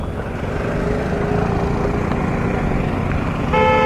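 Steady low rumble of road vehicles, with a short vehicle horn honk near the end.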